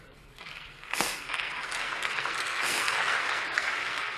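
Audience applauding, the clapping building from about half a second in and tailing off near the end.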